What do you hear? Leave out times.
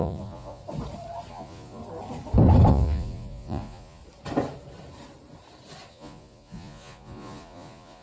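Brown hens clucking close by, with three loud bumps near the microphone.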